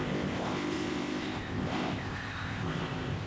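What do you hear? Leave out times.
Monster truck engine revving hard, its pitch climbing and dropping again and again as the throttle is worked through a run.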